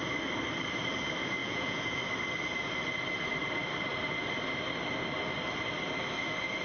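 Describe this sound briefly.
Pratt & Whitney F100 turbofan of a taxiing F-16 fighter: a steady high-pitched whine with one strong constant tone over a rushing jet noise.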